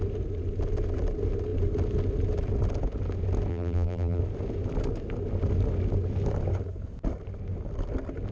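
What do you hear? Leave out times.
Mountain bike rolling along a dirt and rock singletrack: steady rumble of knobby tyres on the trail, with small knocks and rattles from the bike over rocks.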